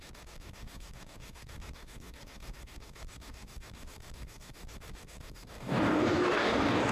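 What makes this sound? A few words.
basketball bounce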